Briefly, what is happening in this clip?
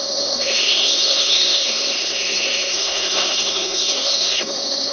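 Belt grinder running with a steady hum while the bevel of a Hults Bruk Arvika axe head is pressed against the belt. It makes a hissing grind in four passes, dropping back to the plain motor hum between them.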